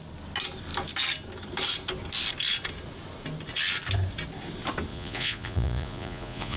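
Socket ratchet wrench clicking in irregular runs as it is swung back and forth, tightening a bolt on the car's front suspension, with a few dull knocks of the tool against the parts.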